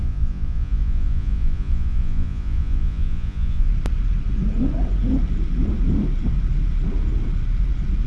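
2012 Jeep Wrangler JK's 3.6-litre V6 idling steadily while it warms up, a low rumble heard from inside the cab.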